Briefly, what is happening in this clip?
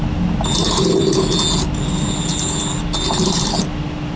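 LEGO Powered Up train motors whirring and wheels rattling over plastic track, in several bursts that start and stop abruptly as the trains run and halt.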